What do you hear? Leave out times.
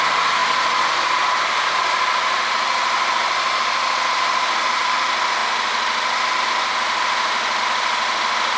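Honda NM4's 745 cc parallel-twin engine idling steadily, with a constant high-pitched whine running through it.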